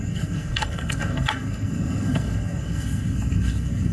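A few sharp, light clicks of metal engine parts being handled at the camshaft of a diesel cylinder head, the loudest about one and a half seconds in, over a steady low hum.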